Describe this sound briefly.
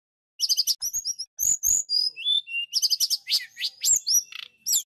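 Caged tledekan gunung, a blue flycatcher, singing loud, rapid, high-pitched warbled phrases of varied chirps and trills, with a few short pauses.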